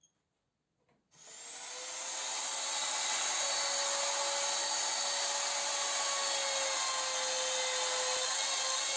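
Compact trim router switched on about a second in, spinning up over a couple of seconds, then running at full speed with a steady whine as it cuts the pine frame edge.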